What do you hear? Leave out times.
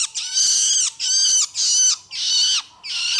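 Juvenile long-tailed shrike giving its loud begging call (loloan).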